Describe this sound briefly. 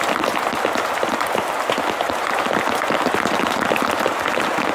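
A dense, irregular patter of many small clicks over a steady hiss, starting abruptly and keeping up an even, rain-like texture.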